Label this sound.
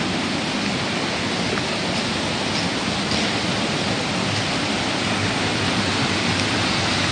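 stream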